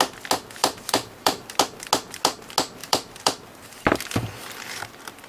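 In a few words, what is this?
tapping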